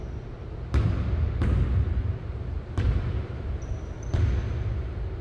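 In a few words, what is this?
basketball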